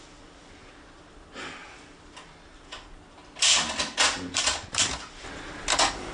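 Manual typewriter being typed on: a few faint clicks, then about halfway through a quick run of sharp key strikes.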